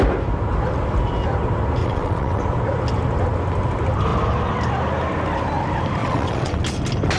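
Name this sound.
car door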